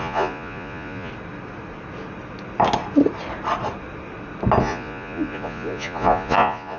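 Chef's knife cutting through smoked pork ribs and knocking down onto a wooden cutting board, in a series of irregular strokes with short scrapes between them. The loudest knock comes about six seconds in.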